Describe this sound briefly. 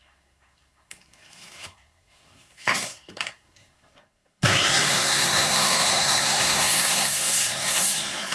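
A few light taps and knocks from handling and marking wood.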